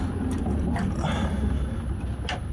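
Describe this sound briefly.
Several separate metallic clicks and knocks of hand tools and parts being worked under a pickup truck, over a low steady hum.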